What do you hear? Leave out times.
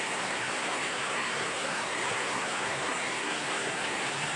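Heavy rain falling steadily on a wet gravel and concrete yard, with water pouring off a roof edge and splashing into puddles.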